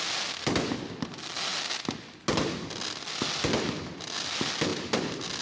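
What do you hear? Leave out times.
Ruggieri professional fireworks display.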